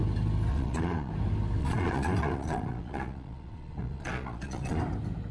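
Tracked excavator's diesel engine running as the machine crawls up onto a steel lowboy trailer. The engine hum drops after about a second, and the steel tracks clank sharply against the trailer deck several times.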